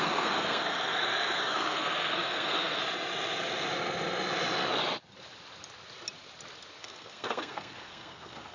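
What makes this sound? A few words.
blowtorch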